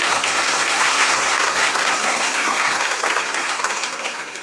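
Audience applauding, a dense patter of many hands clapping that starts to die down near the end.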